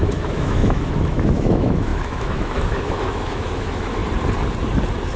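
Diesel engine of a Nissan Diesel CWB370 dump truck running steadily at low speed.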